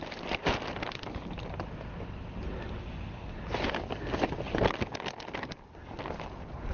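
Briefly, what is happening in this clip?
Plastic sheeting on a garden hoop cover rustling and crinkling in irregular bursts as it is handled and its bungee cords are unhooked, with footsteps on the garden ground in between.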